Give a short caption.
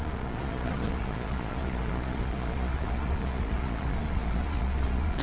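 Kintetsu electric train standing at a station, heard from inside the cab: a steady low hum of the train's equipment.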